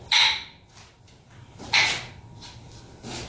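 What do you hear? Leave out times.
Nunchaku being swung and caught.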